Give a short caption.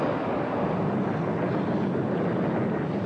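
Yasur volcano erupting: a steady roar from the vent.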